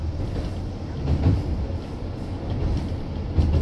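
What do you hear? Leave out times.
Isumi 200-series diesel railbus's engine idling while the car stands still.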